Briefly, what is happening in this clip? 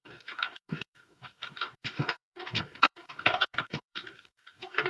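Computer keyboard typing: quick, faint runs of keystrokes at about 90 words a minute, broken by short pauses between words.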